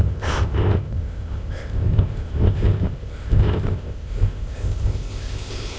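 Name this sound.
breathing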